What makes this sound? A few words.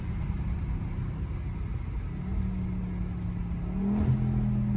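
car exhaust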